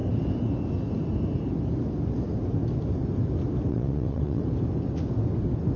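Erupting Mount Ruang stratovolcano giving a steady low rumble, continuous and deep with no separate blasts.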